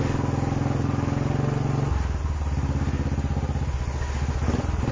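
Royal Enfield Bullet's single-cylinder engine running while being ridden, its firing pulses close and even; about two seconds in the engine note drops as the revs fall.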